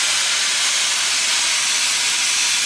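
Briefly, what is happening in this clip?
Steady hiss of steam jetting from the nozzle of a Vapamore MR-1000 Forza commercial steam cleaner, the steam reaching about 140 °C at the tip.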